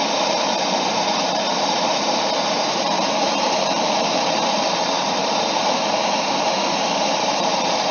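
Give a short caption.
Propane torch flame hissing steadily while heating a titanium dab nail to high temperature.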